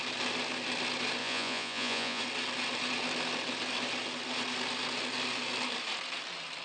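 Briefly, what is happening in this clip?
Lathe motor and spindle running, with an end mill taking a light pass of about a thousandth of an inch across a metal rod held in a milling-attachment vise. It makes a steady hum with an even cutting hiss.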